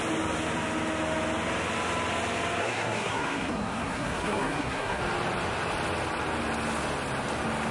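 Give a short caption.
Toyota 4WD pickup driving along a muddy dirt track, heard from the back of the truck: a steady engine note that rises and falls slowly under a constant rush of road and wind noise.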